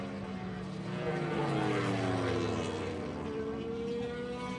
Donington Park Circuit, Derby, United Kingdom - British Motorcycle Grand Prix 2005 ... MotoGP FP3 (contd)
British Motorcycle Grand Prix 2005 ... MotoGP ... FP3(contd) ... Donington ... commentary ... one point stereo mic to minidisk ...
23 August